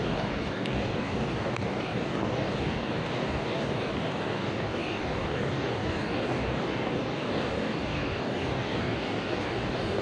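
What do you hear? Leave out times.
Steady, even rush of water noise, with a few sharp ticks.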